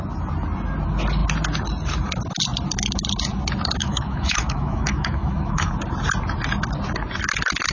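A small cat toy clicking and rattling as cats bat it about on a tiled floor: scattered sharp clicks, one louder knock about halfway, and dense rattling near the end.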